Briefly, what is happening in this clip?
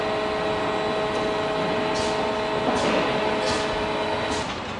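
Car assembly-line factory noise: a steady machine hum over a noisy background.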